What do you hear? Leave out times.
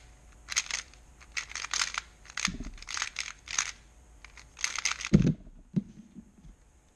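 Angstrom MGC Square-1 puzzle being turned fast in a speedsolve: quick runs of plastic clicking and clacking from the layers and slice.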